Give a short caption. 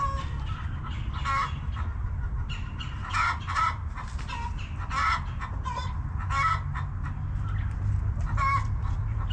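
A flock of backyard hens clucking, one short cluck after another all through, over a steady low rumble.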